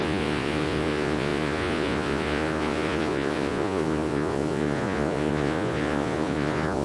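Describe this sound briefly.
Steady rumble of a motorboat under way: the motor running evenly, with the rush of water and wind.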